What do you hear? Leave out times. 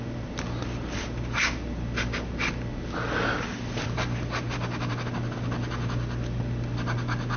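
Esterbrook Estie fountain pen nib scratching faintly across sketchbook paper in a run of short strokes and quick scribbled hatching, with a few louder scratches among them, over a steady low hum.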